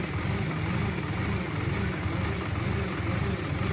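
Diesel engine of a hydra mobile crane running steadily under load, driving the hydraulics as the boom lifts a heavy load, with a fast even low throb.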